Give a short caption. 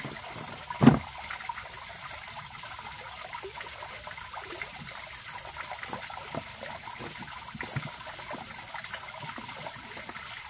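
Steady trickle of running water.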